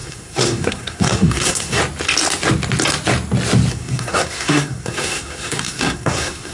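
Hands squeezing, stretching and kneading a large mound of thick, soft slime: an irregular run of squelches, pops and clicks, several a second.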